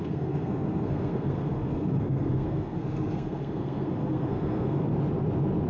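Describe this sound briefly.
Road and tyre rumble heard inside the cabin of a Polestar 2 Long Range Dual Motor electric car driving at town speed, steady throughout.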